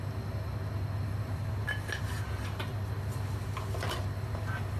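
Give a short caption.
A few short metallic clinks as salt and pepper are shaken from small spice jars over a pan of cream sauce.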